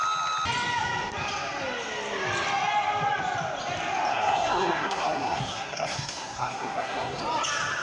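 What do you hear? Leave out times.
Indoor volleyball rally in a large gym hall: a ball struck hard at the net.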